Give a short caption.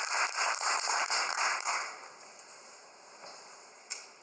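Audience applauding.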